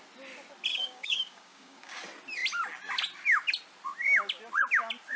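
Lyrebird singing its mimicry: a few short chirps about half a second in, then a quick run of sharp rising and falling whistles and squawks as it copies a string of other sounds.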